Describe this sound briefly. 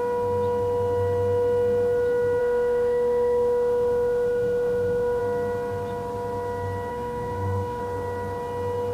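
Civil-defence air-raid siren sounding one long, unbroken tone at a steady pitch: the mourning signal for the national moment of silence for COVID-19 victims.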